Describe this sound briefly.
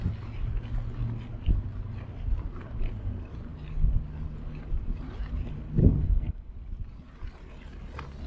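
Bicycle riding over a rough gravel towpath: tyre rumble with frequent knocks and rattles from the bike over bumps.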